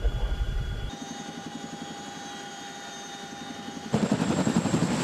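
CH-47F Chinook tandem-rotor helicopter heard from inside in flight. A heavy low rumble gives way about a second in to a quieter stretch of steady turbine whine, and about four seconds in it jumps to a much louder, rapidly pulsing rotor noise.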